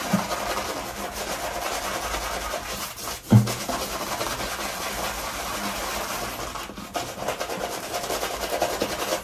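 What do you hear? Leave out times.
Boar-bristle shaving brush swirling shaving cream into a lather.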